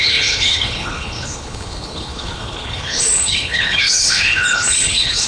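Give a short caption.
Several songbirds singing at once.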